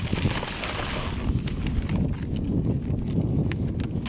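Sheets of printer paper rustling and shuffling as they are handled and leafed through, the rustle strongest in the first second or so, over a low, gusty rumble of wind on the microphone.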